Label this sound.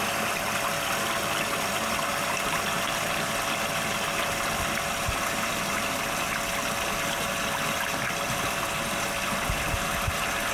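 whirlpool water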